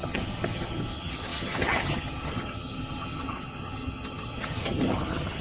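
Steady indoor background hum and buzz, with a couple of brief clicks or taps, the sharpest about one and a half seconds in.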